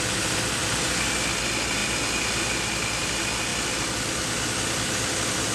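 HXING pile-driving drill rig running steadily while drilling into rock with its vacuum dust extractor attached: a loud, continuous mechanical noise with a rapid low pulsing underneath.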